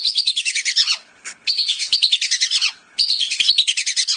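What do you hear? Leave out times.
Whistling ducks (belibis) calling as a lure recording.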